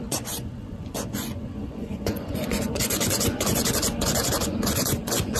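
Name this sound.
nail file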